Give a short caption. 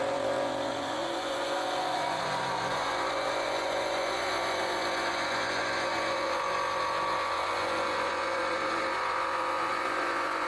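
SKIL 12V brushless cordless jigsaw cutting a curve in a pressure-treated board, running in auto mode.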